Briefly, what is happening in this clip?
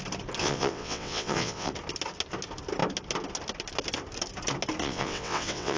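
Heavy rain pelting a car's roof and windows, heard from inside the cabin: a dense, steady patter of sharp ticks.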